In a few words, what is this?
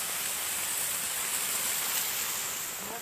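stream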